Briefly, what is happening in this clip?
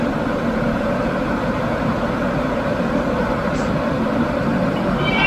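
Steady mechanical hum of a running motor or appliance, even throughout.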